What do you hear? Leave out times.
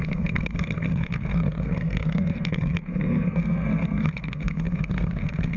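Mountain bike rolling fast down a rocky dirt trail: a steady loud rumble of tyres on dirt and stones with constant small rattles and knocks from the bike, mixed with wind buffeting the microphone.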